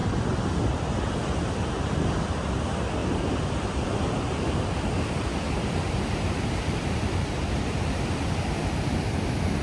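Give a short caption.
The Möll river rushing through white-water rapids between rock slabs, a steady unbroken noise of churning water.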